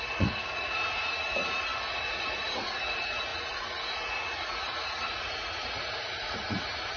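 Handheld heat gun blowing steadily on an adhesive repair patch on a plastic poly tank, heating it to drive the adhesive's bonding reaction. A few soft knocks of handling sound over the steady blowing.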